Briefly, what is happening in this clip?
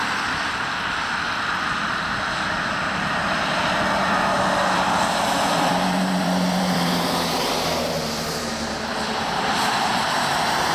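Heavy vehicles driving by with engine and tyre noise, swelling and easing several times as they pass.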